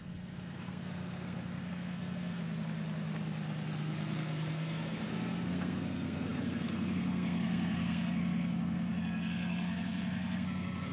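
Dodge RAM pickup's engine running steadily at crawling speed on a rough gravel track, its pitch dipping a little then rising again about halfway through as the throttle changes.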